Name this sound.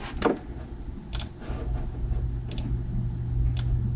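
computer mouse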